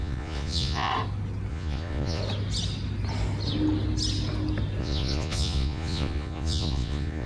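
Small birds chirping repeatedly: many short, high chirps that sweep downward in pitch, scattered all through, over a steady low hum.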